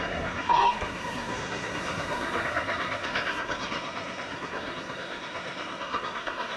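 Steam-hauled train of an FS Gr.981 rack locomotive and its coaches passing, a steady rumble with a rapid rhythmic beat. About half a second in comes one very short, shrill whistle toot, the loudest sound.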